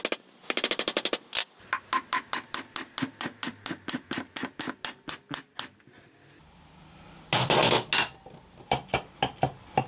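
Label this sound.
hammer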